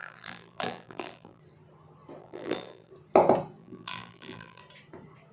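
Salt being spooned from a plastic tub into a metal kadhai and spread around the pan, an irregular run of short scrapes, clinks and pouring rustles, the loudest about three seconds in. This is a salt bed being laid in the kadhai for baking a cake on the stove.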